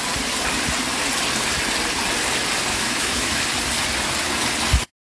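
Water pouring from the two spouts of a stone wall fountain and splashing into its small pool, a steady rushing spatter. A short low thump comes just before the sound cuts off suddenly about four and a half seconds in.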